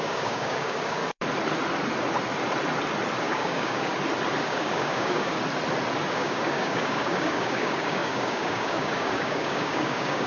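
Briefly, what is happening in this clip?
Shallow rocky stream running over stones, a steady rush of water.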